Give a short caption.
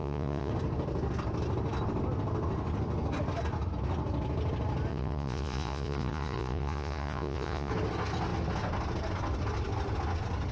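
Mine-train roller coaster running along its track: a steady, loud rumble with scattered short clicks and rattles.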